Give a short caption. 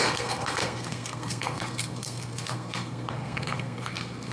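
A small plastic bag of hardware crackling as fingers handle it and pick nuts out of it: a run of short crackles and clicks.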